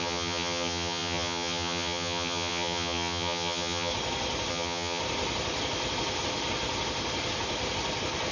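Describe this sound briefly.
Sawmill saw machinery running steadily: a constant mechanical hum with a steady high whine, unchanging in level.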